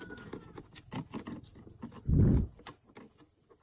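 Clear plastic bottle clicking and crackling as thin wooden sticks are pushed and twisted through holes in its wall, with a squeak that slides slowly down in pitch just after the start. A loud dull thump comes about two seconds in.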